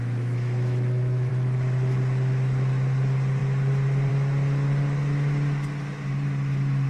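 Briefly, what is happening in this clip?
Ford Escort Cabriolet's engine pulling hard under load, heard from inside the cabin.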